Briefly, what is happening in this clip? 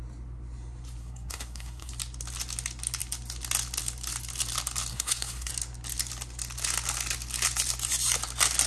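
A foil trading-card pack being crinkled and torn open in the hands.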